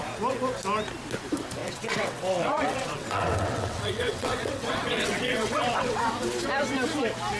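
Players and onlookers talking and calling out across a softball field, with a few sharp knocks in the first half and a duller thud about three and a half seconds in.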